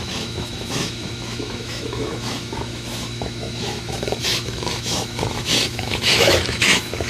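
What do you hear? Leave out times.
Two pet dogs at play, making short sharp sounds.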